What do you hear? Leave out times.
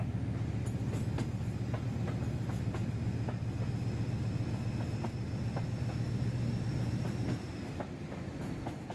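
Class 56 diesel locomotive's Ruston Paxman engine working under power: a deep steady throb with a high-pitched whine that climbs slowly as it accelerates.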